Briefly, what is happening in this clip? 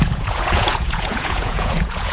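Steady rushing noise of wind and water at the shoreline.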